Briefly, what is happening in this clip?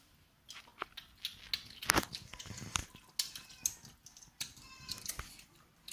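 Eating sounds of rice and curry eaten by hand.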